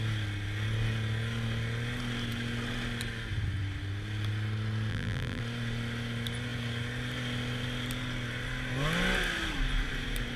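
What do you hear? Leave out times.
Arctic Cat snowmobile engine running while the sled is ridden, its pitch shifting up and down with the throttle.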